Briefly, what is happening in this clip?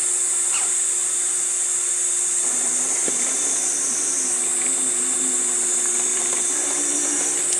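Electric motor and gear drivetrain of an Axial SCX6 1/6-scale RC rock crawler whining steadily as it crawls slowly over rock.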